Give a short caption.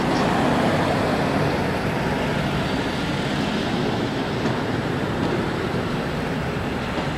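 Cars and vans driving slowly past onto a car ferry's loading ramp.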